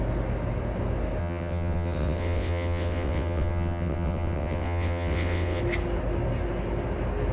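Paintbrush strokes on canvas: two short runs of quick scratchy dabs, over a steady low hum of room noise.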